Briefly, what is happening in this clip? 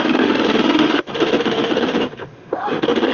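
Modified nail-buffer file rasping back and forth along a guitar fret wire, reshaping the worn fret back into a rounded crown.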